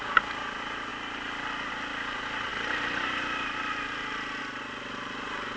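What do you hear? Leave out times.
ATV engine running quietly at idle.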